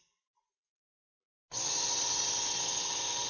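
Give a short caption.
Work Sharp electric belt knife sharpener running while a hunting knife blade is drawn through its guide against the abrasive belt: a steady motor whine with a grinding hiss.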